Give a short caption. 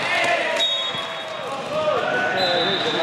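Echoing din of a large hall during indoor volleyball: many voices calling and shouting, mixed with sharp slaps of volleyballs being hit and bouncing.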